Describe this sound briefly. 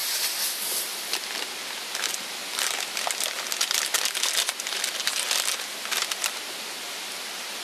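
A plastic bag and a foil snack bag crinkling and rustling as they are handled.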